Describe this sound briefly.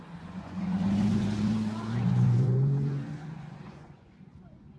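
Lotus Evora's V6 engine accelerating past.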